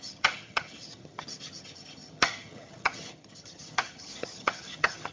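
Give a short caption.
Chalk writing on a chalkboard: a quick run of short taps and scratches as letters are written, broken by a few short pauses.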